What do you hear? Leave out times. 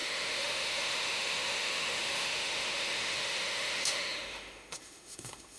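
JCD 8898 rework station's hot air gun blowing: a steady rush of air from its fan.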